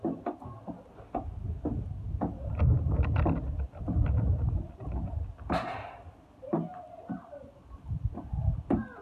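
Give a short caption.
A man working out with a medicine ball, with short voice-like sounds of effort, scattered knocks and thuds throughout, and stretches of low rumble.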